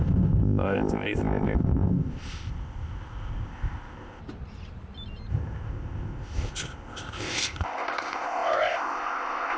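Wind buffeting an action-camera microphone: a loud low rumble for the first two seconds, then a weaker steady rumble. It cuts off abruptly near the end, where a brief voice is heard.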